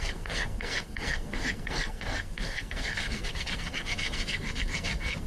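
Sandpaper rubbed in quick, even back-and-forth strokes over the edge of a small plywood part, rounding off its square corner into a slight radius.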